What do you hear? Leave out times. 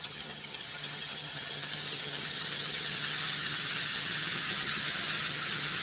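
N-scale model train, an Arnold class 211 electric locomotive with LOWA coaches, running on the layout track: a steady motor hum under the rolling hiss and rattle of wheels on the rails.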